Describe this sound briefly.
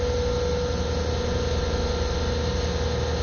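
Supermarket refrigeration compressor rack running: a steady machine drone with one constant hum over a low rumble, as the rack pumps the liquid line down to vapor.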